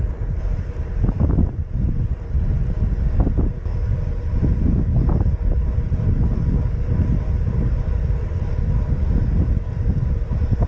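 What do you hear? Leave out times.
Wind rumbling heavily on a cyclist's camera microphone while riding a road bike at speed.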